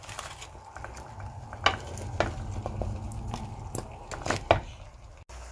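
A wooden spatula stirring frozen mixed vegetables and chicken pieces in a pan: scraping and clicking, with sharp knocks about one and a half and four and a half seconds in. Near the end the sound cuts off and a steady hiss takes over.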